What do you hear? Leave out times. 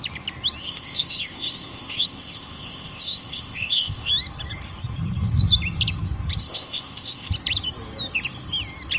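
White-eye (pleci) twittering in the rapid, rough 'ngeriwik' chatter: dense runs of short, high chirps, many falling in pitch.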